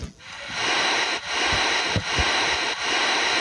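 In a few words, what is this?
radio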